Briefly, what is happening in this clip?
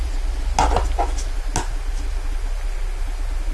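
Silver coins set down on and lifted off a Sigma Metalytics precious-metal verifier for purity testing: a handful of hard knocks and clicks.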